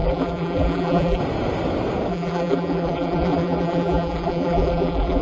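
Ocean surf breaking and washing over the rocks of a rocky shore, heard as a steady rush of noise mixed with wind on the microphone.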